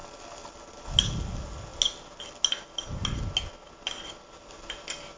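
A spoon clinking and scraping against a small bowl as chopped onions are tipped out of it into a kadai of hot oil: about a dozen sharp, irregular clinks, with a couple of duller thuds in between.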